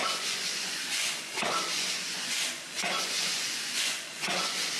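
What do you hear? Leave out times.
Hydraulic pile-driving hammer driving a timber pile.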